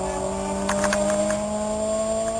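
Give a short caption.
Car engine heard from inside the cabin at speed on a racetrack.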